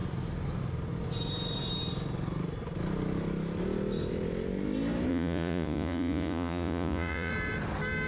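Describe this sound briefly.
Motorcycle engine running under way in town traffic, its note rising and falling a few times.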